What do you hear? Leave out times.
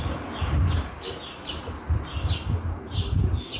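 Small birds chirping over and over in short, high calls.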